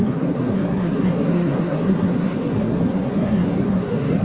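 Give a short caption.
Steady low rumble of road and engine noise from a moving vehicle, heard from inside it as it drives along.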